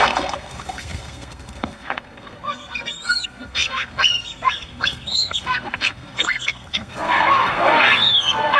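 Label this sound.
baboon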